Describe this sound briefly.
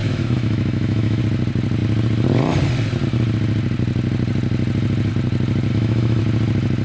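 KTM 790 Duke's parallel-twin engine idling steadily through an IxRace MK2 exhaust with the dB killer removed.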